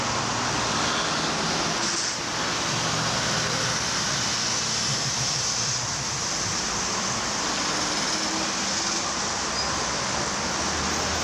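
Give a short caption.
Road traffic on a wide multi-lane city boulevard: cars passing below, a steady hiss of tyres and engines.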